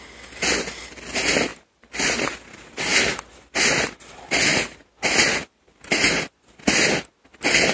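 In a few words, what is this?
footsteps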